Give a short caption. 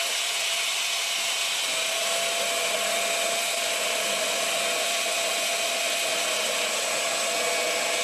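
Small CNC-controlled metal lathe running steadily while it turns a small metal part, with a steady high whine from the machine and a faint cutting hiss.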